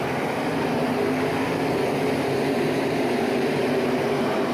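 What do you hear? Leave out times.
A field of dirt-track modified race cars running their engines as the pack circles the dirt oval.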